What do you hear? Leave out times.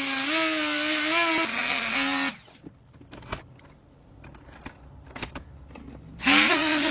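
Rotary tool fitted with a small wire wheel brush scrubbing the bare metal liners of a pocket knife frame: a high motor whine over a harsh scratching hiss.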